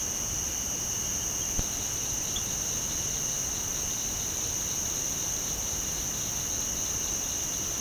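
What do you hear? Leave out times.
Night insect chorus of crickets: a steady, high-pitched trill.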